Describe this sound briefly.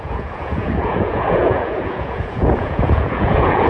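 Aircraft taking off, its engine noise swelling steadily louder, with wind buffeting the microphone.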